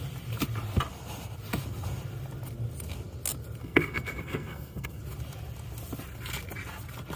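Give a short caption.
Vinyl electrical tape being pulled off the roll and wound around a wiring harness: short, irregular peeling rasps and clicks of tape and wire handling, over a low steady hum.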